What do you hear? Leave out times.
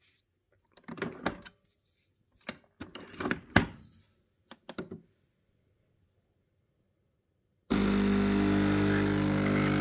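A few sharp clicks and knocks of a capsule being handled.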